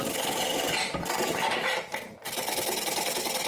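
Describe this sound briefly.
Small steel knife blade rubbed back and forth by hand on a flat abrasive surface to clean off rust: a run of scratchy rubbing strokes with short pauses between them.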